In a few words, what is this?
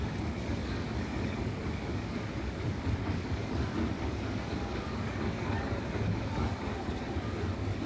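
backhoe loader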